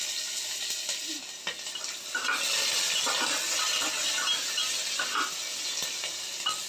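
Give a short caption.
Chopped onion sizzling in hot oil in a pressure cooker, with a spatula stirring and knocking against the pot.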